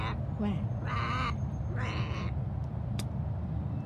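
A bird giving three short, harsh calls about a second apart, over a steady low rumble.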